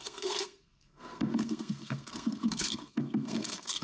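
Metal kitchen tongs clicking and scraping inside a plastic cooler as live rock crabs are picked out. A quieter start is followed, from about one and a half seconds in, by a dense run of sharp, irregular clatters.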